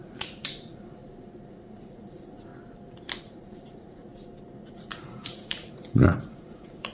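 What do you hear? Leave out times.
Small plastic accessory cases tapping and clicking as they are handled.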